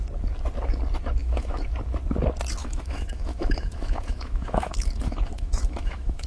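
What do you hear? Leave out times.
A person chewing and biting food close to the microphone, with irregular wet clicks and mouth smacks, over a steady low hum.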